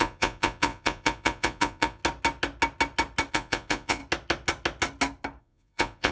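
Peening hammer rapidly striking the edge of a steel scythe blade laid over a bench vise, about six even, ringing metallic blows a second, as the edge is cold-hammered thin (dengeln). The blows pause for about half a second near the end, then resume.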